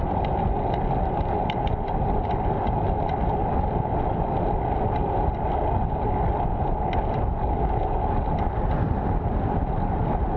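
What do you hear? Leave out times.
Wind and rolling noise on a bicycle-mounted action camera while riding: a steady, loud rush with scattered sharp ticks.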